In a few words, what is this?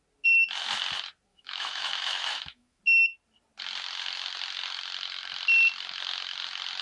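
servo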